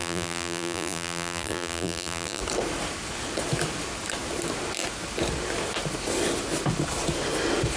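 Irregular small clicks and taps with light handling rustle as hands work a doll-kit joint connector and elastic cord into the soft vinyl hip opening of a doll. The sharpest clicks come about two and five seconds in.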